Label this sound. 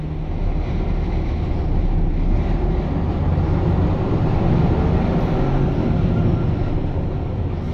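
bus engine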